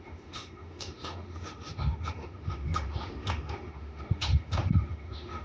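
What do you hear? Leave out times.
Close-mouthed chewing and lip-smacking, heard as soft wet clicks at irregular intervals.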